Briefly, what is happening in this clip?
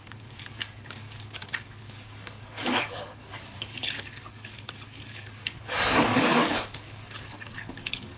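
Close-up eating sounds: gloved hands crinkling and clicking as they handle marrow bones.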